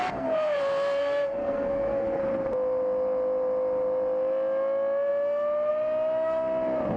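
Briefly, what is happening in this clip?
Lexus LFA's V10 engine: a low idle with two quick blips.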